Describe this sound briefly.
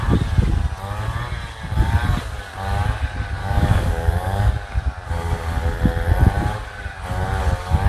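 Small engine running.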